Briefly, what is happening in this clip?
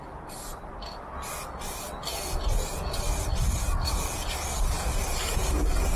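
Aerosol spray paint can hissing: a few short bursts.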